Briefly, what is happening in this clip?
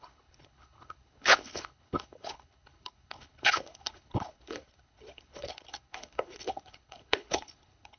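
Plastic container crackling and clicking as it is squeezed and handled, with thick slime squelching and giving small wet pops as it is poured into a bowl of slime.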